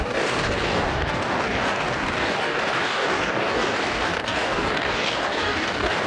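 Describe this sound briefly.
A large camouflage tarp rustling and crackling without a break as it is shaken out and thrown over a frame.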